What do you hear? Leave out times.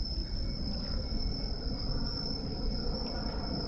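Insects calling in one steady, high-pitched drone that does not break, over a low rumble.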